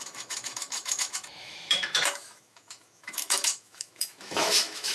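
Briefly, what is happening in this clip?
Workshop tool sounds in short separate bits: scattered clicks and knocks, a brief loud burst of hiss.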